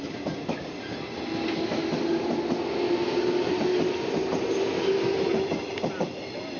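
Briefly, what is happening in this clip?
JR 115-series electric train pulling out and accelerating past: its traction-motor hum climbs in pitch while the wheels clack over the rail joints.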